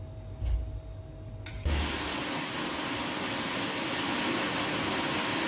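Electric mixer grinder starting about one and a half seconds in and running at full speed, a loud steady whir as it grinds whole black pepper, cumin and fennel seeds to powder. Before it starts there is a low thump and a click.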